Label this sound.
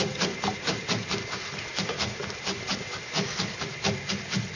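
felting needle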